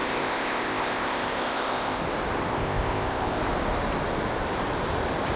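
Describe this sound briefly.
Ocean surf washing onto a sandy beach, a steady rush, mixed with wind buffeting the microphone.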